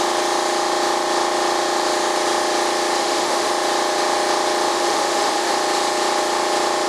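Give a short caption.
Air-fed gravity-feed spray gun hissing steadily as it sprays paint onto the model's fuselage.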